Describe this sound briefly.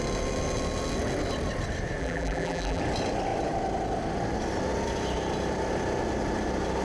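Go-kart motor running hard during laps, its pitch falling and climbing back again and again, over a steady loud rumble.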